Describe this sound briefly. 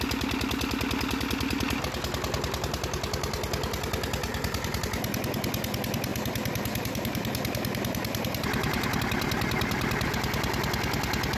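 Tubewell engine running with a rapid, even knocking beat.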